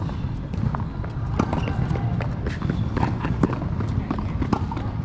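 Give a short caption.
Tennis balls being hit with rackets and bouncing on a hard court during a rally.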